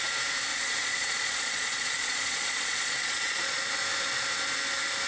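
Small cooling fan on a CNC 3018's 2.5 W laser module running, a steady whir with a few faint high whines in it.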